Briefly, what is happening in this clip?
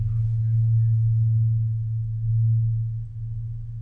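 A loud, low, steady droning tone from a horror-film score.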